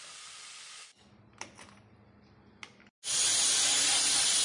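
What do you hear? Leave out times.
Pillar drill boring through a thick steel plate.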